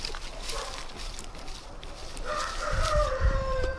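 A rooster crowing once, starting about halfway through and lasting about a second and a half, its pitch falling slightly. Under it, scattered light crackles of dry twigs and grass.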